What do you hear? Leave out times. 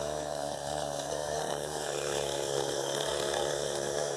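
Mini quad's small air-cooled single-cylinder engine running at idle, its speed wavering up and down a little while the carburetor is being adjusted.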